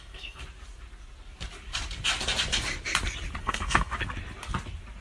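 A dog panting in quick, irregular noisy breaths close to the microphone.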